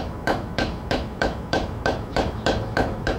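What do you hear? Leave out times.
Rubber mallet tapping a bearing onto the shaft of a helical carbide cutter head.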